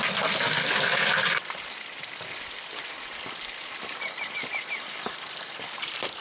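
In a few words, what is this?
water, hatchet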